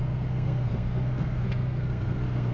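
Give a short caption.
The 130-horsepower McCormick MC130 tractor's diesel engine is running at a steady, even drone under load, heard from inside the cab as it pulls a 32-disc harrow through dry soil.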